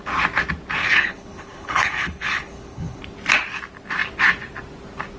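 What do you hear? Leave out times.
Kitchen knife cutting a tomato on a plastic cutting board.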